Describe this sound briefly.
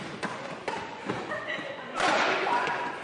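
Badminton rackets striking a shuttlecock during a doubles rally, sharp cracks that ring on in the echo of a large sports hall.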